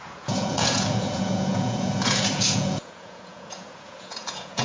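Serrated bread knife sawing through an English muffin on a plate: a few rasping strokes that stop abruptly about three seconds in. Then only faint light scrapes and clicks of a knife spreading on the muffin halves.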